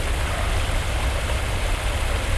hässliche verkommene platten-beton-stahl brunnenanlage als vermeintliche architektonische zierde des überdimensionierten platzes, plätschern im wind
soundmap nrw:
projekt :resonanzen - social ambiences/ listen to the people - in & outdoor nearfield recordings